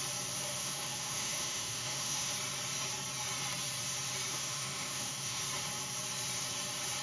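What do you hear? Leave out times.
Oxy-fuel cutting torch hissing steadily as it cuts and blows away the weld holding a steel roller's end plate.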